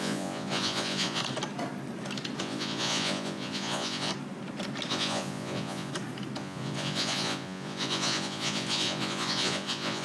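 Typing on a keyboard: runs of quick key clicks with short pauses between words, as a sentence is typed out.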